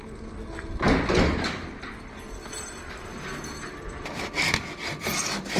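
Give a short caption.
Boat trailer being pulled on a hand trailer dolly, its small wheels rolling and rattling over concrete.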